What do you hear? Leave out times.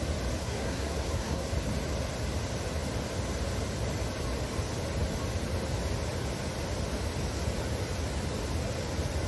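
Waterfall pouring over a stone wall into a bathing pool, a steady rush of falling water.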